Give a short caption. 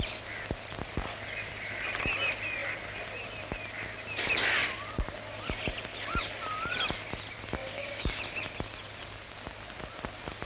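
Small birds chirping and calling in short, repeated phrases, with scattered sharp clicks and a steady low hum underneath.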